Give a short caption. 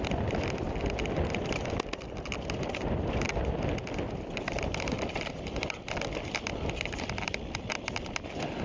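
Orbea mountain bike descending rough trail at speed: tyres crunching over rocks and dry leaves and the bike clattering with a dense, irregular rattle of knocks, over a heavy low rumble.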